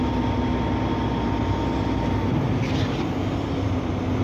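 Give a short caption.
Truck-mounted concrete pump's diesel engine running steadily.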